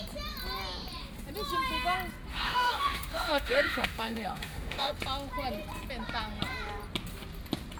石雕公園, 板橋區, New Taipei City - Many elderly and children
Many elderly and children, in the Park